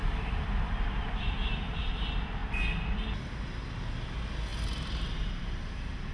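Car driving through city traffic: a steady low rumble of engine and road noise, with a few short high-pitched tones about one and a half to three seconds in.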